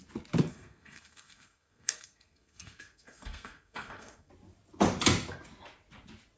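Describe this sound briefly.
Kitchen handling noises: a plastic-wrap box and a bowl moved about on a counter, with scattered rustles, clicks and knocks.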